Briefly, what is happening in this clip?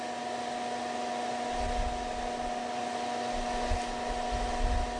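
Pelonis disc furnace electric heater running, its fan blowing air through the heated discs with a steady whir and a constant motor hum.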